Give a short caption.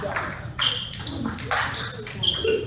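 Table tennis rallies: the ball clicking off rubber paddles and bouncing on the table in quick exchanges, with short pauses between points.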